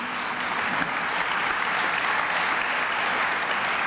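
Large audience applauding steadily, a dense, even clapping.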